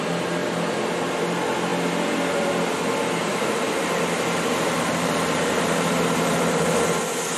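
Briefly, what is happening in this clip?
Diesel multiple-unit train pulling along the platform under power.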